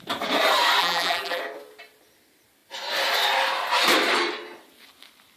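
A hand rubbing across rusted sheet metal on an old wrecked truck: two long scraping strokes, the second with a sharp click partway through.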